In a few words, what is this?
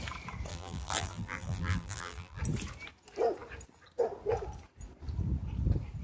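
dog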